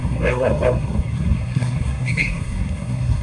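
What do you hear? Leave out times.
Dogs playing tug-of-war over a leash.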